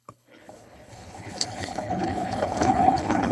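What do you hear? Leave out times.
Homemade tape-measure-powered car, heard from a camera riding on it.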